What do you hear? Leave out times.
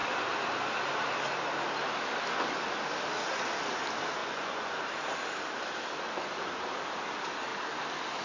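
Steady outdoor town-street ambience.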